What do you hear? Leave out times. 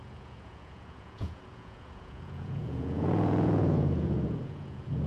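Vehicle engines running steadily in a low hum, with one sharp click.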